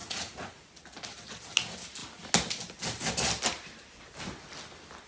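Cardboard box being cut open by hand: irregular scraping, clicks and rustling of a blade working through packing tape and cardboard.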